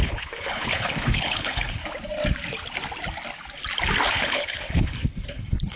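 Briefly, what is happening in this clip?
Water sloshing and trickling around a person wading waist-deep in floodwater.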